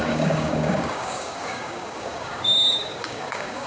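A voice speaking briefly at the start, then a single short, high referee's whistle blast about three seconds in, signalling the serve, followed by two sharp clicks.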